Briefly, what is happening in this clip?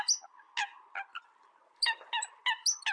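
Eurasian coots calling.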